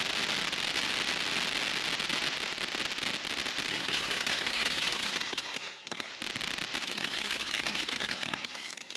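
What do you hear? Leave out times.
A 500-gram consumer firework fountain, Outlaw Pyro's The Psychic, burning with a steady loud rushing hiss as it sprays sparks.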